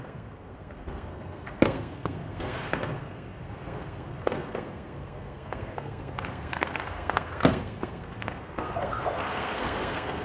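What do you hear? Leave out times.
Aerial firework shells bursting in a fireworks show.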